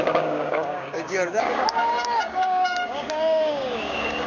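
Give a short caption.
Rally cars' turbocharged four-cylinder engines revving hard and dropping back as they shift gear through corners, in several separate passes.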